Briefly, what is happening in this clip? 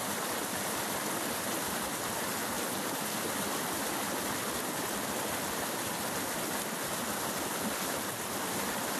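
Small stream rushing and splashing over rocks in a shallow cascade, a steady sound of white water.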